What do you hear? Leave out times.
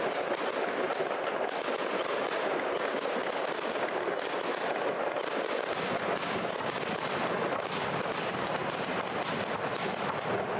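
Fireworks display: a continuous rapid barrage of bangs and crackling from aerial shells bursting overhead.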